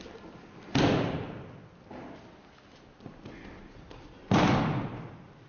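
Two loud slaps of an aikido partner's breakfalls hitting the tatami mats, about three and a half seconds apart, each echoing in the large hall.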